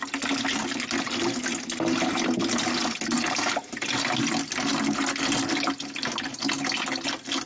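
Dark, sludgy central-heating water pouring from the drain valve of a Fernox TF1 magnetic boiler filter and splashing into water in a plastic bucket. This is the filter being discharged of the magnetite sludge and residue it has collected.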